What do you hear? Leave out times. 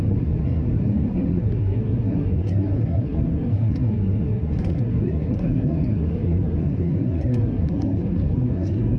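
Steady rumble of a jet airliner's underwing turbofan engines and rushing air, heard from inside the passenger cabin during the landing approach, with a faint steady hum.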